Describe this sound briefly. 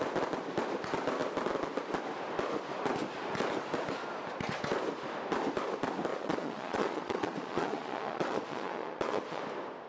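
Professional fireworks display.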